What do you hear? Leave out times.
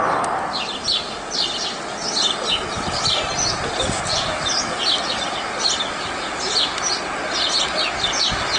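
Small birds chirping in many quick, repeated calls over a steady low rumble from a distant approaching freight train.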